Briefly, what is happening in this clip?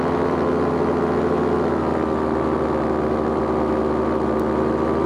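Paramotor engine and propeller running steadily in flight.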